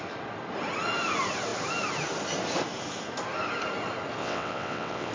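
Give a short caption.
Robotic car-body welding cell at work.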